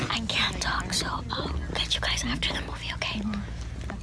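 Whispered speech close to the phone's microphone, soft and breathy, over a faint steady low hum.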